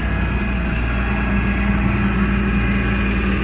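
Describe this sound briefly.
2015 Kalmar Ottawa yard truck's diesel engine running steadily.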